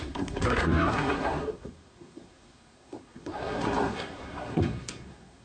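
Rustling and handling noise from a handheld phone camera being carried and swung around, with a sharp knock about four and a half seconds in.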